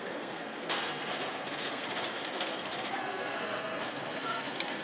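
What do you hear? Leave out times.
Engine production-line machinery running with a steady mechanical din.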